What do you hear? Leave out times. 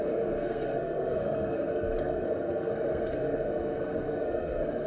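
Underwater sound of a shallow winter sea: a steady, muffled rush of moving water with scattered faint clicks and ticks.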